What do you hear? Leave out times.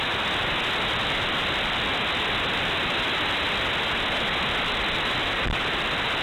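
Loud, steady static hiss from a dashboard camera's recording.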